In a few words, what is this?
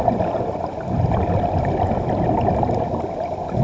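underwater ambience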